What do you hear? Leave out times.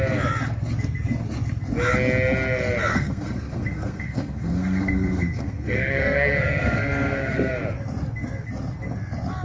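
Livestock calling.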